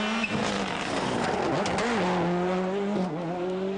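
Rally car engine running hard at high revs. The pitch dips and climbs again at gear changes.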